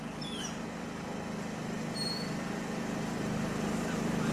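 Golf cart's small engine running steadily, growing gradually louder as the cart approaches.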